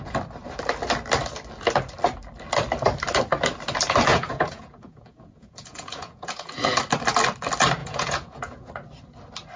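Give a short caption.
A bobblehead's box and packaging being opened and unwrapped by hand: a run of irregular crinkles, scrapes and clicks.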